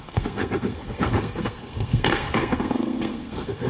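Pens scratching on paper as stamped envelopes are signed, with scattered soft ticks and two sharper clicks about two seconds in.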